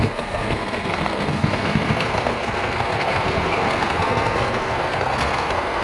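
Hornby OO gauge Class 87 model locomotive hauling a rake of Mark 3 coaches and a DVT past, a steady rattling running noise of the model's wheels on the track with a few faint clicks.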